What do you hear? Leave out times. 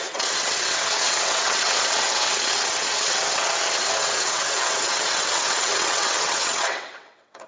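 Occasional clicks and knocks of a hand ratchet with a 21 mm socket working on a truck bumper's side mounting bolts.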